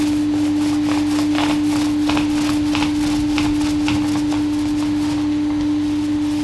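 Primer being rolled on with a short-fibre paint roller: soft strokes roughly every half-second, stopping about halfway through. A steady hum runs underneath and is the loudest thing.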